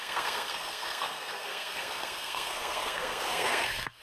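Skis sliding and turning down soft spring snow, a steady hiss of edges and spraying snow mixed with wind rushing past the microphone, growing louder near the end as speed picks up.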